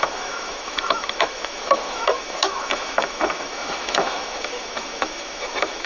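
Small plastic clicks and taps at an uneven pace from rubber loom bands being stretched onto the pegs of a plastic loom, the layer of yellow bands being put on.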